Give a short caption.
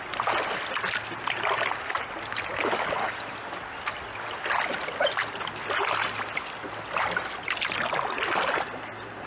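Kayak paddle strokes in creek water.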